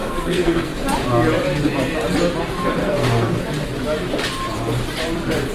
lech, arlberg, rütikopfbahn
At the entrance of the mountain gongola entitled Rütikopfbahn (leading up the mountain Rütikopf). The sound of heavy snow shoes walking inside weared by visitors who also carry their ski sticks, helmets, snowboards and other ski equipment. Permanently the sound of the engine that moves the steel rope.
international sound scapes - topographic field recordings and social ambiences